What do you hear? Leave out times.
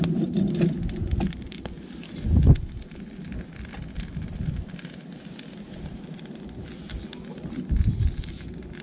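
Wood campfire crackling with a dense patter of small pops, over a low gusty rumble.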